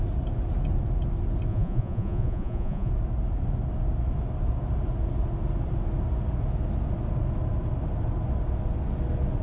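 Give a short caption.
Car cruising on the highway, heard from inside: a steady low rumble of tyres and engine with a faint hum.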